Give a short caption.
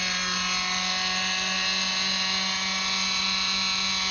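Small nitro engine of a Robbe Moskito Basic RC helicopter running, on its first run after five years unused and not yet re-tuned.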